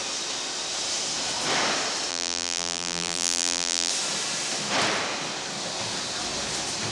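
Steady din of a fish-processing line: conveyor machinery running with a constant hiss, broken twice by a brief clatter.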